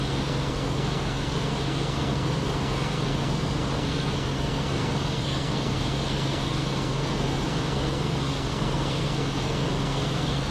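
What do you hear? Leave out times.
Helicopter in flight: engine and rotor running steadily, an even, loud low hum with no change in pitch.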